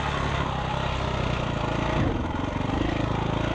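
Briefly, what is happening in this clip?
Dirt bike engine running under way, heard up close from the bike, its pitch wavering as the throttle goes on and off over the rough track.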